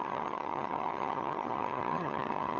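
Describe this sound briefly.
Audience applauding: a steady wash of clapping that starts suddenly and keeps going.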